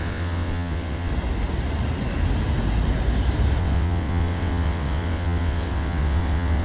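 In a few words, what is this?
boat engine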